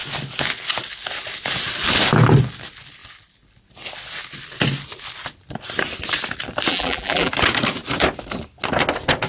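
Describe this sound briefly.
Bubble wrap and plastic packing tape crinkling and rustling as a parcel is cut open with a utility knife and the wrap pulled apart, with tearing of tape. A few sharp knocks stand out.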